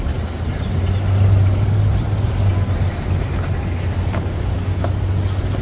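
A low, steady engine hum from a vehicle, swelling about half a second in and easing off again.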